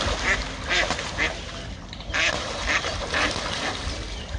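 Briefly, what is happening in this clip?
A duck quacking over and over, with splashing, as a mute swan attacks it.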